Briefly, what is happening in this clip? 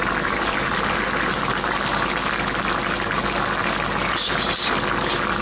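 Ghugni, a thick yellow pea curry, simmering in a cast iron pan: a steady soft bubbling and crackling.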